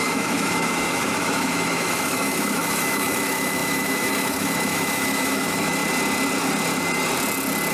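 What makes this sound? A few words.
spindle sander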